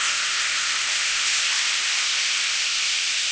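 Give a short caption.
Red cooking wine sizzling in a hot skillet of steak fat and juices as it deglazes and reduces for a pan sauce. It is a steady hiss that eases off slowly.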